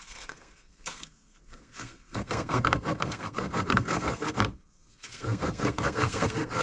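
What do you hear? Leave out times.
Hand saw cutting through a wooden plank in fast back-and-forth strokes, in several runs broken by short pauses.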